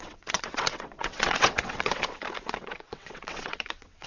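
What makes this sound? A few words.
plastic bag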